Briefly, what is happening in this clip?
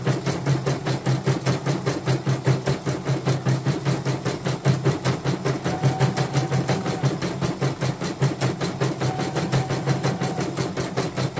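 A CNY portable embroidery machine stitching a test design, its needle bar pounding out a rapid, steady rhythm of strokes. The test runs with the casing off and comes after repair of the machine.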